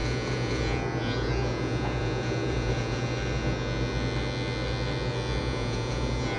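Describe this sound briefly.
Electric hair clipper running with a steady hum and no guard fitted, its bare blades cutting hair down to the skin.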